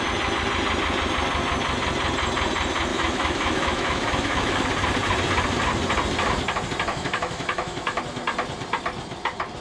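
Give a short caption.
Lister FR2 two-cylinder diesel engine driving a generator, running steadily with a rapid knocking beat.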